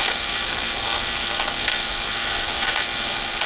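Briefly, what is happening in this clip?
Scattered clicks of a computer mouse being clicked and its scroll wheel turned, some in quick pairs or clusters, over a steady background hiss.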